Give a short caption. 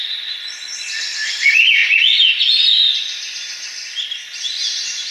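Songbirds singing.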